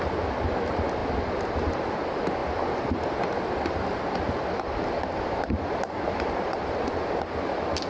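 A steady rushing noise, with scattered sharp clicks from a machete blade shaving a wooden stick.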